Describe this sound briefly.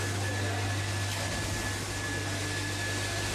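Steady low hum of electric machinery running in a recirculating aquaculture fish-farm shed, the system's pumps, aeration and fans.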